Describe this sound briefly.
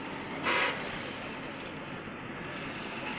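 Steady road and engine noise of a moving vehicle, heard from inside it.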